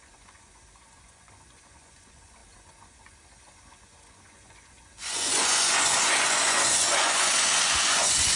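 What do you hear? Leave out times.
Two sharp clicks of the rocker switches on a Zacconi Riviera Espresso lever machine.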